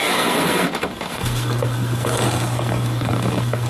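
A pencil scratching along a steel ruler across leather, a rasp lasting about a second. It is followed by a low steady hum with a few faint light ticks.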